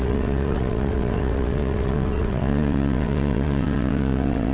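Polaris RZR side-by-side's engine running steadily under way, heard from inside the open cab.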